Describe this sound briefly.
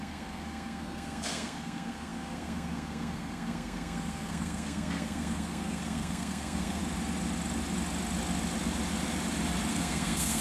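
A diesel multiple-unit railcar approaching slowly and passing close by, its engine running steadily and growing louder.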